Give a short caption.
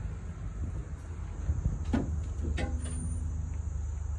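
A pickup truck drives slowly along a rough, overgrown dirt trail, with a steady low rumble from the engine and tyres.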